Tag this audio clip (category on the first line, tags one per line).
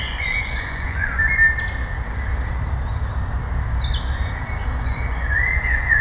Soundscapes > Nature
raspberry-pi
natural-soundscape
alice-holt-forest
nature
soundscape
phenological-recording
meadow
field-recording